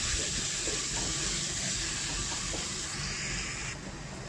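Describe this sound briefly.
Sliced onions sizzling in hot oil in a kadai while being stirred with a wooden spatula.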